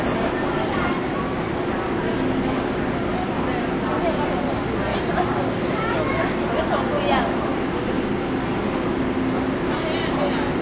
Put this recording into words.
In the station platform, Zoom H2n MS+XY